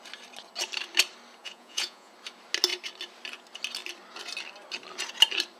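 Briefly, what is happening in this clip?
Paperclip clicking and scraping against the tab and mouth of an opened aluminium drink can as it is hooked in and pulled up to close the opening: irregular small metallic clicks throughout.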